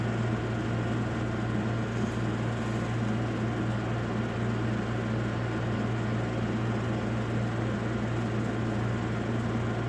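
Steady low hum under a faint hiss, with no change: background machine or room noise.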